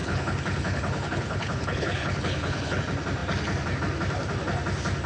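A vehicle engine idling nearby: a steady low rumble with a fast, even pulse that holds at one level throughout.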